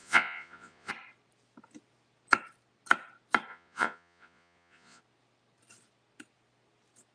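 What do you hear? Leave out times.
Kitchen knife dicing a sweet Vidalia onion on a wooden cutting board.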